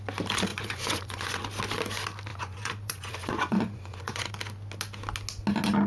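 Clear plastic toy packaging crinkling and rustling as hands work at it, in irregular crackles, over a faint steady low hum.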